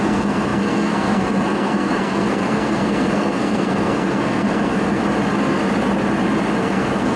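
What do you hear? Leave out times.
Backhoe loader's diesel engine running steadily at one even pitch while the machine works a floating dock section into the water.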